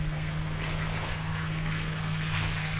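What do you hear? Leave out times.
Propeller aircraft's piston engine droning over a low rumble.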